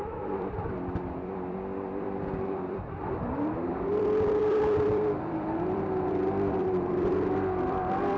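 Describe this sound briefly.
BMW E36 drift car's engine heard from inside the cabin, revving up and down through a drift.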